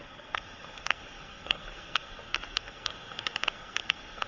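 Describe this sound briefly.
Steady rush of water spilling over a low river dam.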